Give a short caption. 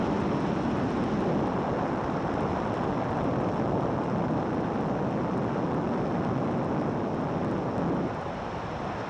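Steady rush of airflow and engine noise in the open cockpit of a light aircraft in flight, buffeting the microphone.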